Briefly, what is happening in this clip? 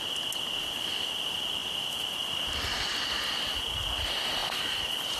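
Insects chirring outdoors, one steady high-pitched tone that does not change.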